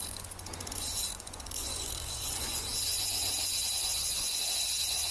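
Crickets trilling: a high, rapidly pulsing trill that grows louder about three seconds in, over a low steady rumble.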